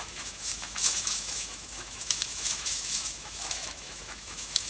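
Footsteps and brush on a stony path through scrub, heard as scattered light crunches and rustling clicks.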